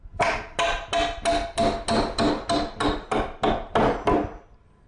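Curved claw hammer struck in a rapid series against a three-and-a-half-inch nail in an old wooden joist, about fourteen sharp blows at roughly three a second, each with a short metallic ring. This is the claw being driven repeatedly under the nail head to work it out.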